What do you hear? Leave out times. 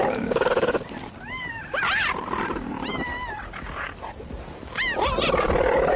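Male cheetahs fighting: many short, high calls that rise and fall in pitch, mixed with harsher snarling and growling.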